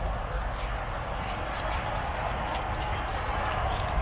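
Steady outdoor background noise: a low wind rumble on the microphone under a faint even wash, with a few light rustling steps through grass about two and a half to three seconds in.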